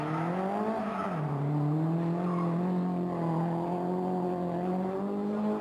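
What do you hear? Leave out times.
Drift car's engine revving up and down over and over as the car slides sideways, with its tyres squealing and hissing on the tarmac while they smoke.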